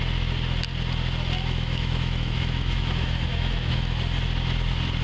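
Motorcycle engine idling steadily, a constant low hum.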